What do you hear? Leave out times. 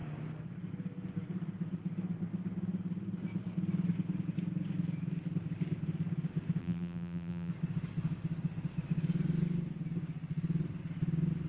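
Road vehicle engines, motorcycles and trucks, running steadily at a railway level crossing.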